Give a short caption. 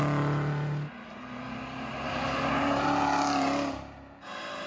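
Race cars accelerating hard past one after another, about seven in a row, each engine revving up through its gears as it swells in and fades away.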